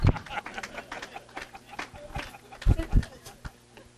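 Laughter fading out in a large room, with a few dull thumps, one about a third of a second in and two close together near the end, typical of a handheld microphone being bumped.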